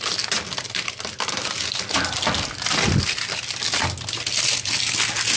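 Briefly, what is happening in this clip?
Plastic packing bags and taped cardboard packing being pulled out from inside a metal PC case, rustling and crackling in a continuous run of small crackles and scrapes.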